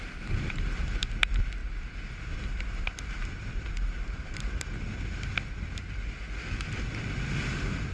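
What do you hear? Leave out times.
Gale-force wind buffeting the microphone with waves rushing past a sailboat's hull, and a loose headsail flapping. Sharp snaps and knocks come throughout.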